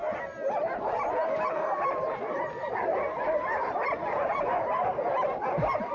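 A chorus of many sled dogs barking and yipping over one another without a break, mixed with drawn-out wavering cries. This is the din of dogs at the staking line excited to get going and to run.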